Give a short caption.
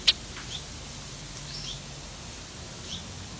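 Small birds chirping faintly.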